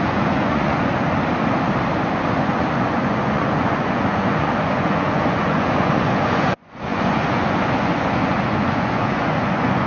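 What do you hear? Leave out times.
Steady rush of breaking ocean surf with wind on the microphone.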